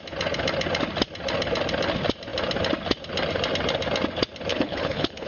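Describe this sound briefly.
Hit-and-miss engine running a buzz saw rig.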